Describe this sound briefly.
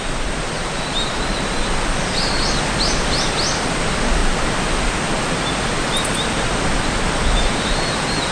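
A river flowing over rocks: a steady rush of water.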